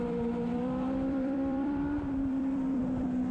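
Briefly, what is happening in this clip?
Legend race car's Yamaha four-cylinder motorcycle engine at racing speed on a dirt oval, heard loud from inside the cockpit.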